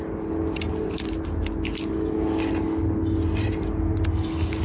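A steady motor hum, like a distant engine, with a low rumble beneath it and a few light clicks scattered through; the hum cuts off abruptly at the end.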